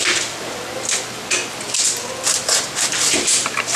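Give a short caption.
Irregular rustling and light crackling, made up of many short, uneven clicks: flower stems and leaves being handled and pushed into floral foam.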